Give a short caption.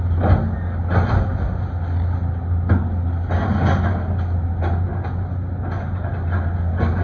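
Caterpillar tracked excavator's diesel engine running steadily while its arm tears into a wood-frame house, with repeated cracking and crashing of timber and falling debris.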